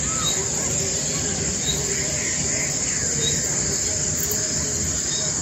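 Insects chirring in a steady high-pitched drone, with a few faint short chirps and a low rumble underneath.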